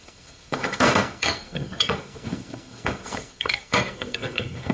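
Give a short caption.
Irregular metal clicks and clanks of steel collet chuck holders and hand tools (a wrench and pliers tightening an ER16 collet nut) being handled on a bench.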